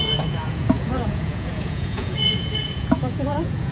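Busy street ambience: a steady low traffic rumble with background voices, and two short high toots of a vehicle horn, the second one louder. There are a couple of small clicks.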